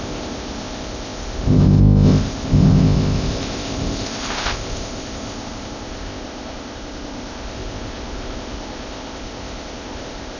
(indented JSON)
{
  "title": "Alofaaga, Samoa - Alofaaga Blowholes",
  "date": "2000-07-26 11:06:00",
  "description": "Blowholes recorded from nearby Minidisc Recorder",
  "latitude": "-13.81",
  "longitude": "-172.53",
  "timezone": "Pacific/Apia"
}